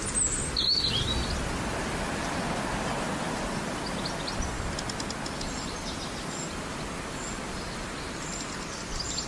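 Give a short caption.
Wind rumbling on the microphone with birds calling.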